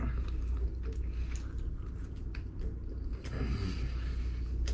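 Small eating noises over a steady low hum: chopsticks clicking lightly on a plastic sushi tray while a salmon sushi roll is dipped in soy sauce and chewed.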